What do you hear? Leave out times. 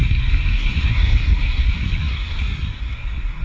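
Wind buffeting the microphone of a camera worn by a BASE jumper descending under an open parachute.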